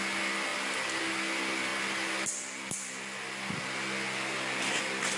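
A steady mechanical hum at a constant pitch, with two sharp plastic clicks about halfway through and a few more near the end as a nipple drinker is pressed and clipped onto the PVC water pipe of a layer cage.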